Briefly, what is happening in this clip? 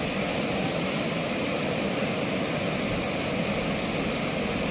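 Turbulent river water rushing through the open gates of a weir: a steady, unbroken rushing noise.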